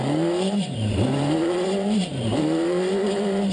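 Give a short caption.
Kawasaki ZX-10R inline-four motorcycle engine in a sand-rail buggy accelerating hard through the gears.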